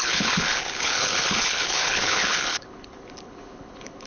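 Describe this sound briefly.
A thin plastic bag worn as a glove crinkles as a hand kneads seasoning into raw chicken tenderloins in a glass bowl, in two long spells with a quieter pause between. A few faint clicks come just before the first spell.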